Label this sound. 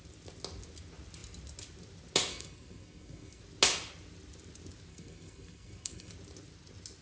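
clicks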